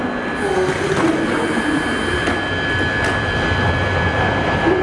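London Underground 1995 Stock train standing at the platform with its doors open, giving a steady hum with a thin, high whine held throughout.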